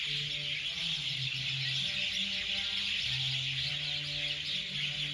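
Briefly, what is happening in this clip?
A large flock of birds roosting in the trees keeps up a dense, steady chatter. Under it runs Buddhist chanting, low voices held on a few pitches and stepping between them.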